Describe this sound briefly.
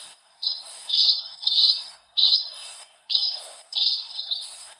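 House sparrows chirping.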